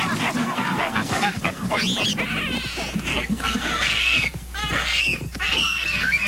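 Baboons screaming and barking in a scuffle: many short, shrill cries in quick succession, rising and falling in pitch.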